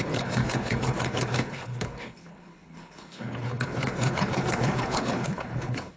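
Electric sewing machine stitching quilt patches in two fast runs of even, rapid stitches with a pause of about a second between them.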